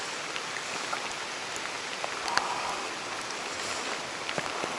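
Light rain falling: a steady hiss with scattered ticks of drops hitting the rain jacket and the water.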